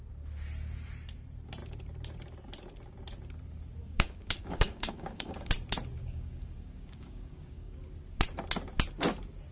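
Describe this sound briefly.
Click-type torque wrench ratcheting and clicking in short, sharp bursts, several times over, as connecting rod cap bolts are tightened to 3.5 kgf·m; the click marks the set torque being reached.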